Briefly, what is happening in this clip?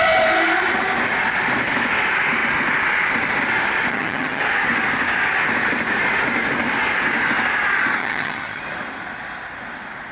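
Sapsan (Siemens Velaro RUS) electric high-speed train passing at speed.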